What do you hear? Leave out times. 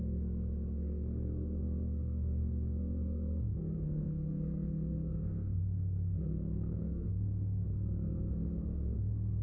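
Yamaha MT-07's parallel-twin engine heard from the rider's seat under way.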